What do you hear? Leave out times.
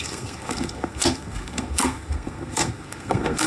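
Clear glitter slime being squished and pressed by fingers.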